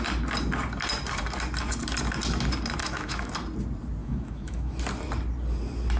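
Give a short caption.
Rapid small clicks and taps from a handlebar stem faceplate and its bolts being fitted by hand, with the bike's cables knocking against the bar.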